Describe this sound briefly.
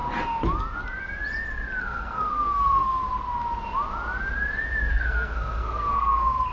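Emergency vehicle siren in wail mode.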